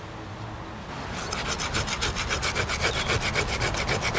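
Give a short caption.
A piece of metal fence wire ground back and forth in a groove on a rock, scraping. It is being sharpened into a fish hook.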